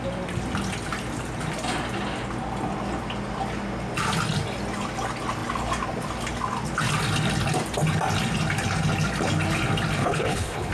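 Kitchen tap running into a stainless steel sink as dishes are washed, with a few light clinks of dishware. The water sound grows fuller about four seconds in.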